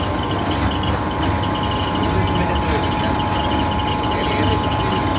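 Steady rumbling background noise with a constant hum running through it.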